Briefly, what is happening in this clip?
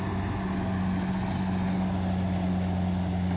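Kubota DC70 rice combine harvester's diesel engine and machinery running steadily under way.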